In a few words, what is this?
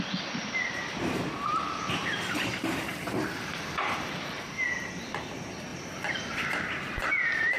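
bird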